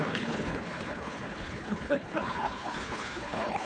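Hockey rink ambience during play: distant spectators' voices and calls over a steady hiss, with two sharp knocks, the louder about two seconds in.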